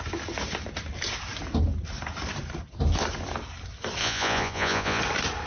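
Pages of a printed thermostat manual being leafed through by hand: paper rustling and flapping in short, irregular bursts, more frequent in the second half.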